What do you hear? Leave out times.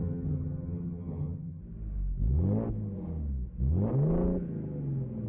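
Audi S4 B8's supercharged 3.0-litre V6 through a Miltek non-resonated cat-back exhaust, revved in quick blips several times with steady running in between.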